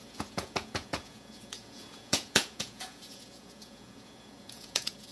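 Sharp clicks and taps from a plastic spice container being handled while seasoning is shaken out. They come in irregular groups: several quick ones about half a second in, two louder ones near the middle, and a few more near the end.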